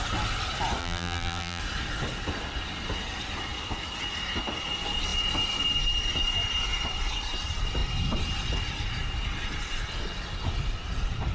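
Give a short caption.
Vintage wooden-bodied railway carriages rolling past on the track with a steady rumble and wheels clicking over the rail joints.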